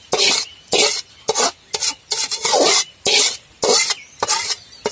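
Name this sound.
spoon scraping pan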